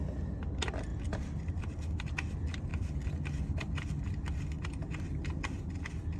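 Hand ratchet clicking in short irregular runs as a Torx bolt is undone from the coolant-valve bracket, starting about half a second in, over a steady low rumble.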